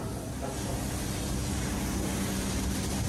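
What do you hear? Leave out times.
Paint spray gun hissing steadily as it sprays red paint onto a brake caliper, with a steady low hum underneath.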